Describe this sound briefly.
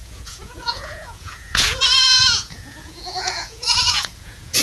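Goats bleating.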